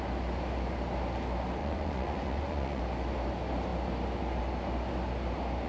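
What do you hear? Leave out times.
MTR Tung Chung line A-train electric multiple unit heard from inside the car while running: a steady rumble of wheels on rail with the hum of the traction motors.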